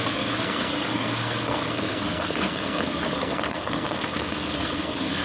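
Hot oil in a large wok sizzling steadily as food deep-fries, with faint scattered crackles over a low rumble.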